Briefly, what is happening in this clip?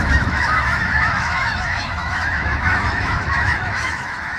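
A huge flock of snow geese calling in flight overhead, a dense continuous clamour of many birds at once.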